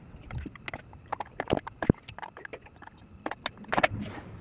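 Irregular small clicks and light knocks as hands handle the open sheet-metal case of a Quick 850A hot-air rework station and fit parts behind its front panel, with a short scraping rustle about four seconds in.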